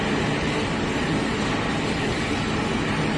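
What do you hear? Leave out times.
Ship's engine running steadily as a low hum under a constant rush of wind and water noise, heard from on board a moving vessel.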